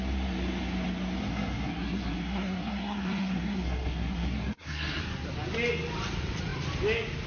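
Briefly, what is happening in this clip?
Ferrari sports car engine running steadily at idle, a loud low hum.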